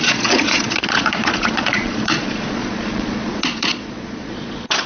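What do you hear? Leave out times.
Handling and crinkling of a plastic candy-powder packet, snipped open with scissors, and a plastic stirrer clicking and scraping in a glass bowl as the shake powder is mixed into the liquid to whip up foam. The clicking comes in two long busy stretches with a quieter pause between them, over a low steady hum.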